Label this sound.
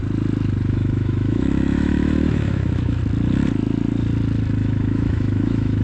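dirt bike engine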